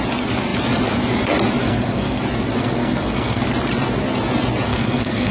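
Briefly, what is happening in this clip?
Plastic bubble wrap crinkling and crackling, with scattered sharp clicks, as it is cut with a razor knife and pulled off an oily brake accumulator. A steady low hum runs underneath.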